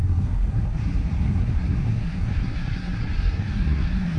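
Light aircraft's piston engine and propeller running steadily in flight, a loud, even low drone.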